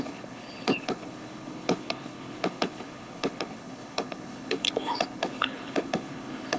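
Fingertips tapping on a smartphone's touchscreen: light, irregular clicks close to the microphone, often in pairs, about three a second, over near silence.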